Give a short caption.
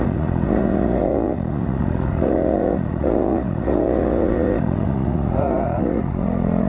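Honda CRF250R single-cylinder four-stroke motocross bike engine under hard riding. The engine pitch climbs and drops again and again as the throttle is opened and chopped through the track's jumps and corners.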